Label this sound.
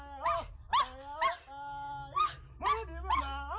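voice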